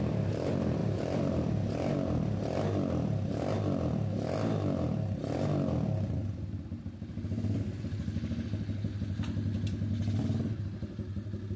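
SY Motos 110cc four-stroke mini trail bike engine running, revved in quick repeated blips about twice a second for the first half, then settling to a steadier idle with one more rev near the end.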